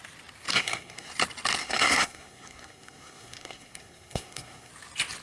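Digging and scraping through dry, pebbly soil: a cluster of rough, scratchy rustles about a second in, then a few small clicks of grit and pebbles.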